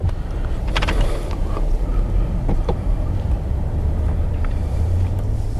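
Car engine and road rumble heard from inside the cabin while driving: a steady low drone, with a few light knocks.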